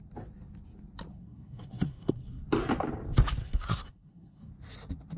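Scattered metallic clicks and knocks of hand tools and parts being handled in an engine bay, with a denser clatter about two and a half to three and a half seconds in.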